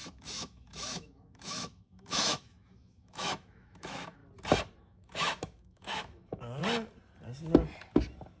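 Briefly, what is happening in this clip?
Cordless power drill run in about a dozen short bursts, the trigger squeezed and let go each time.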